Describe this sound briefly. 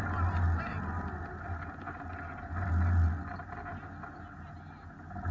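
Off-road vehicle's engine driving along a dirt trail.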